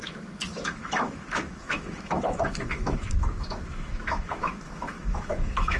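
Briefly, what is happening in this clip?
Small waves lapping and splashing against the boat hull in irregular little slaps, with wind rumbling on the microphone.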